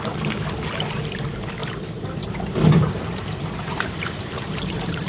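Pond water sloshing and splashing around a person's legs as they wade, with a louder surge about two and a half seconds in.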